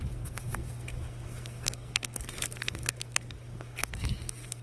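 Spoon scraping and rustling inside a foil pouch of Mountain House freeze-dried food: irregular clicks and crinkles, over a low steady hum.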